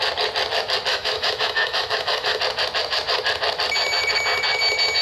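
PSB-11 spirit box sweeping AM and FM radio, a rapid, even chopping of static and radio fragments. About three and a half seconds in, a steady high tone comes in over the sweep.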